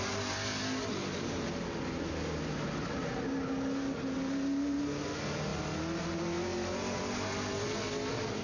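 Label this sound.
race car engine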